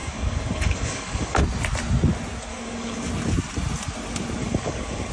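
A 2015 Toyota Avalon's door shut with one loud thump about one and a half seconds in, followed by a couple of softer knocks, over low rumble from handling and wind.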